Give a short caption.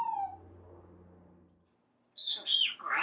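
African grey parrot whistling: a rising note held briefly.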